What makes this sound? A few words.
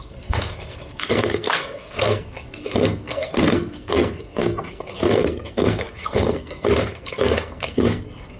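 ice chewing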